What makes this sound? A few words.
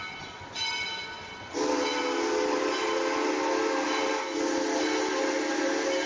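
steam locomotive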